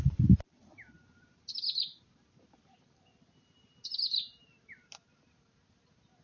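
A low rumble, the loudest thing here, cuts off abruptly about half a second in; after it, faint bird chirps come in two short bursts, with a few thin whistled notes in between.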